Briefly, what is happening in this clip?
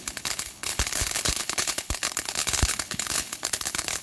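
Two ground fountain fireworks spraying sparks.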